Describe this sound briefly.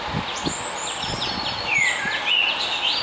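Icterine warbler singing: a fast, varied stream of chattering and whistled notes, with short downward-sliding whistles and, in the later part, a run of quickly repeated high notes.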